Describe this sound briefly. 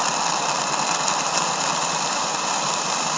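Stovetop espresso maker brewing.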